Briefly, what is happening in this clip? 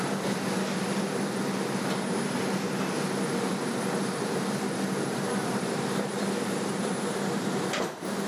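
Inside a stopped 2001 Bombardier R142 subway car: a steady hum from the car's air conditioning and auxiliary equipment, with a low tone that holds level.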